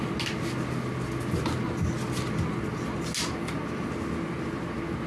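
A few small clicks and taps from hands handling small objects on a countertop, the sharpest about three and a half seconds in, over a low steady hum.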